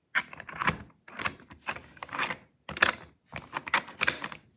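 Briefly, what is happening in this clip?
3D-printed plastic lock parts clicking, tapping and scraping as they are handled and fitted together, in short irregular clicks and knocks.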